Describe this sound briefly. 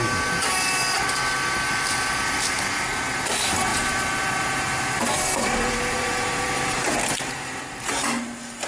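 Puffed rice cake machine running through its press cycles.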